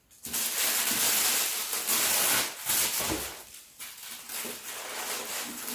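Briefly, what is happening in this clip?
Tissue paper rustling and crinkling in irregular bursts as it is unfolded and pulled from a cardboard shoe box, with occasional soft knocks of the box being handled.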